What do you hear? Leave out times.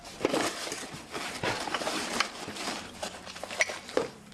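Cardboard packing and plastic wrap rustling and crinkling as wrapped glassware is handled and pulled from a box, with irregular knocks and taps throughout.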